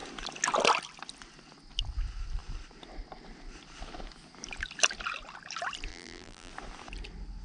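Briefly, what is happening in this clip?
Intermittent wet sloshing and trickling with small clicks and knocks as freshly skinned smallmouth bass fillets are handled.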